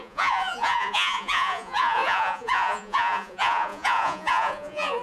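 Small dog barking in a fast, steady run, about two to three barks a second.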